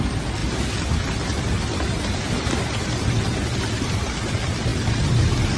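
Hail and rain pelting down steadily on the ground and trees in a strong hailstorm, a dense even patter with a low rumble underneath.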